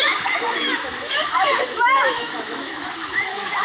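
Children's voices calling out over the steady spray and splash of a splash-pad water fountain; the loudest call comes about halfway through.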